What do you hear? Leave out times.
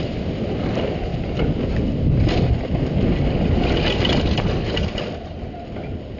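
Wind rumble on a helmet-mounted camera microphone mixed with the rattle and clatter of a downhill mountain bike's tyres and frame over a rocky trail, with scattered sharp knocks.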